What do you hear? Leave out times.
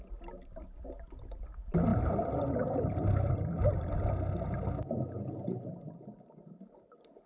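Diver breathing underwater through a regulator.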